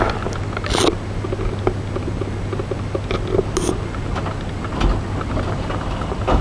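Miele front-loading washing machine in its first rinse, the drum turning a wet duvet: a low steady hum with scattered crackles and a few sharper knocks.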